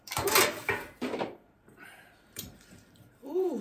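Someone slurping spicy instant noodles: a few quick wet slurps in the first second and a half, then a short hummed "mm" that rises and falls in pitch near the end.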